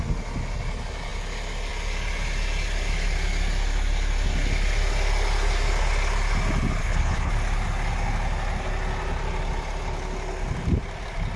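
MAN TGX 18.500 truck's diesel engine idling steadily, a little louder in the middle stretch.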